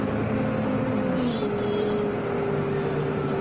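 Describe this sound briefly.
On board a Volvo B9TL double-decker bus under way: the engine runs with a steady, high whine (the 'hoovering' sound) over a rumble.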